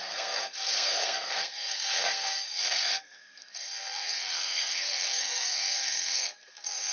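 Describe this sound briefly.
Box elder bowl being worked on a wood lathe.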